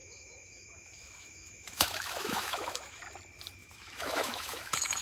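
Crickets trill steadily. About one and a half seconds in, a sharp knock is followed by two stretches of rustling, splash-like noise, as dry reeds and ground are disturbed.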